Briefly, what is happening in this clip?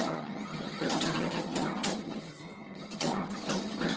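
Williams Swords of Fury pinball machine in play: rapid, irregular clacks and knocks of the ball striking bumpers and targets and of the flippers and solenoids firing.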